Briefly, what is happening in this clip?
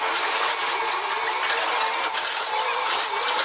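Sped-up recording of a quarry chain saw cutting into a stone block: steady machine noise full of rapid ticking, with high-pitched, wavering voices over it.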